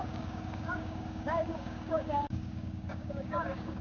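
An engine running steadily: a low, even hum with a rumble beneath it, briefly cut off about halfway through. Short snatches of people talking come and go over it.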